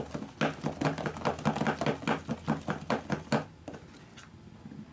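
A spoon stirring thick fluffy slime in a plastic bowl, knocking and scraping against the bowl in quick strokes, about five a second, stopping about three and a half seconds in. The slime is being mixed through with liquid laundry detergent as the activator.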